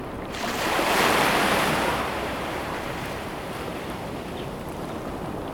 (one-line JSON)
{"title": "烏石鼻漁港, Taiwan - Small fishing port", "date": "2014-09-08 15:02:00", "description": "Thunder and waves, Sound of the waves, Small fishing port, Tourists\nZoom H2n MS+XY", "latitude": "23.23", "longitude": "121.42", "altitude": "7", "timezone": "Asia/Taipei"}